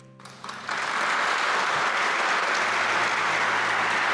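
A large crowd applauding. The clapping breaks out about a second in and holds steady.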